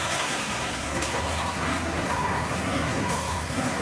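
LOVOL FL956H wheel loader's diesel engine running, with its reversing alarm sounding short high beeps about once a second.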